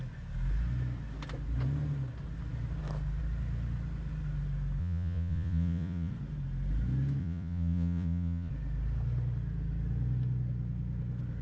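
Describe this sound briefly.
Jeep Wrangler TJ engine being throttled up and down again and again while crawling off-road.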